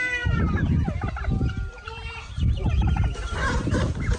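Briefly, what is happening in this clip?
Mixed flock of domestic turkeys, helmeted guineafowl and chickens calling.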